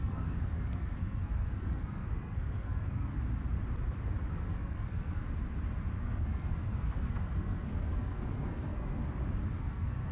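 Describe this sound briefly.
Steady low rumble of open-air background noise, with a few faint bird calls above it.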